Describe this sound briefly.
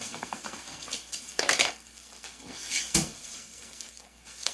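Clear plastic wrapping rustling and crinkling in bursts as it is pulled off a large doll.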